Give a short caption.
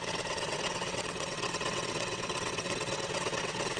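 SEIDEL SE-170cc seven-cylinder spark-ignition model radial engine running steadily on a break-in test bench, swinging a large propeller.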